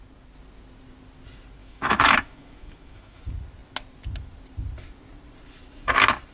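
Small plastic Plus-Plus building pieces being handled and pressed together: two short, louder clicks about four seconds apart, with faint taps between.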